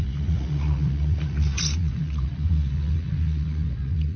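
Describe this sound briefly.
A man eating cooked fish by hand, with a few short mouth and chewing sounds.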